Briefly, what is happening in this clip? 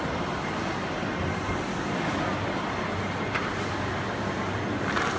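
Steady din of machinery running in a large exhibition hall.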